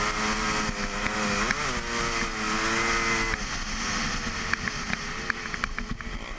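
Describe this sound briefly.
Dirt bike engine racing hard, heard from on the bike, its pitch repeatedly climbing as the throttle opens and falling as it shuts off.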